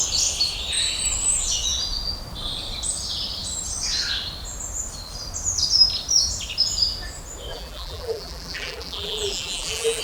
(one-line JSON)
{"title": "Court-St.-Étienne, Belgique - Rural landscape", "date": "2016-03-15 12:45:00", "description": "In a rural landscape, a person is working in a garden, quite far, and birds sing in the forest.", "latitude": "50.65", "longitude": "4.52", "altitude": "98", "timezone": "Europe/Brussels"}